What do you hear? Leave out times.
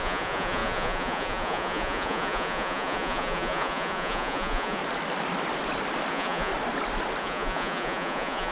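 Steady rush of a flowing trout stream's riffles and current.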